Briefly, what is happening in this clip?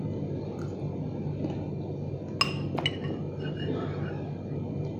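Steel spoons clinking against glass bowls of poha as two people eat quickly: a few sharp, ringing clinks.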